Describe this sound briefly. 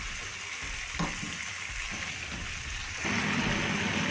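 Small pieces of meat frying in ghee with seven-spice and black pepper in a pan, sizzling steadily.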